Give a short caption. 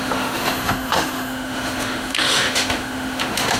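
Plastic clicks and knocks from a CD player's disc-tray mechanism being pressed and fitted back into its chassis by hand.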